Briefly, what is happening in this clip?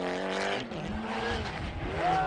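Mitsubishi Lancer Evolution rally car's turbocharged four-cylinder engine at full throttle as it drives past, the engine note climbing in pitch and dropping back several times as it changes gear, with a few sharp cracks.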